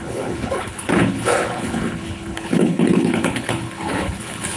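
A cutter scraping and slicing through the packing tape and cardboard of a parcel box. A sharp knock comes about a second in, and a heavier thump near the middle is followed by a quick run of clicks.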